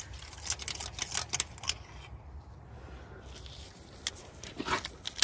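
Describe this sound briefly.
Ratchet, socket extension and spark plug wire boots clicking and clinking against the engine as the old spark plugs are taken out, with scattered sharp clicks and short stretches of rustling between.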